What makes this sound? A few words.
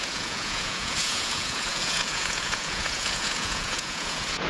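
rain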